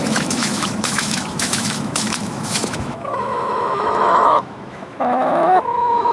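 Rhode Island Red-cross laying hens clucking and calling: quick clicks and rustling through the first half, then several drawn-out, wavering calls in the second half.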